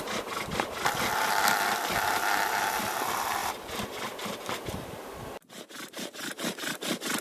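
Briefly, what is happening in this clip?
Bow drill for friction fire-making: a wooden spindle spun by a bow against a wooden hearth board, giving a dry rubbing and scraping.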